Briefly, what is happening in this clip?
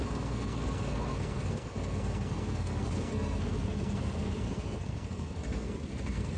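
Auto-rickshaw (tuk-tuk) engine running, heard from inside the open passenger cab as a steady low drone over road noise.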